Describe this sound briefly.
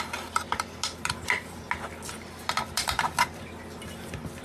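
Metal spoon clinking and scraping against a steel mixing bowl and a nonstick metal muffin tin in many short irregular knocks as ground-meat mix is scooped and pressed into the cups, over a faint steady low hum.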